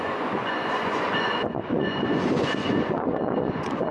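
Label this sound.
train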